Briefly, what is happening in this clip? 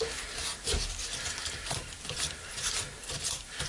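Irregular small clicks, taps and rustling from hands and a tool working around the plastic motor housing of an electric lawn mower.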